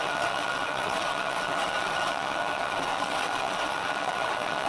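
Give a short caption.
1999 Nova Bus RTS-06 transit bus with its Detroit Diesel Series 50 engine running steadily, a constant high whine sitting over the engine noise.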